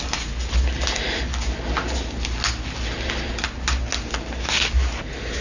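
Paper sticker sheet rustling, with small crackles and clicks as a paper heart sticker is peeled off and pressed onto a Bible page, over a low steady hum.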